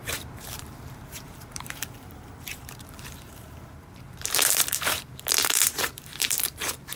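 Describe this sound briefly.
Thick cloud-cream-type slime being squeezed, pressed and stretched by hand, giving sharp crackles and pops.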